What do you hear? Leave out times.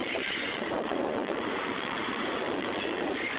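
Union Pacific double-stack container freight train rolling past, a loud steady rumble and clatter of wheels on rail.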